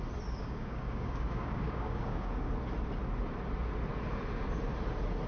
inner yard with pigeons and train
5 February